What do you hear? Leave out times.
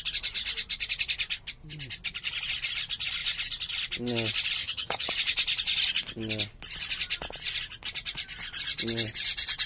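Young common mynas giving harsh, hissing begging calls with beaks gaping while being hand-fed, a near-continuous rasping chatter that drops out briefly several times.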